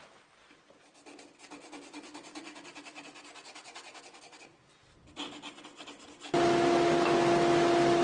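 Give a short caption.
A few knocks and some light rubbing as a flat steel bar and plywood blocks are set down and handled on a rubber bench mat.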